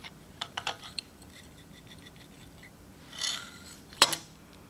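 Steel parts of a chainsaw chain grinder's clamp being handled during disassembly: a few light metal clicks, a short scrape about three and a half seconds in, then a sharp metallic clink with a brief ring near the end.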